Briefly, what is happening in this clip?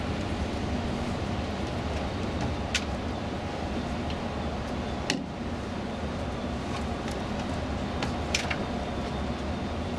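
Steady road and engine noise inside a tour coach cruising on a motorway.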